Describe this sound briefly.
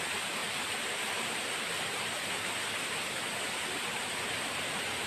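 Small waterfall pouring steadily onto rocks and into a shallow pool: an even, unbroken rush of falling water.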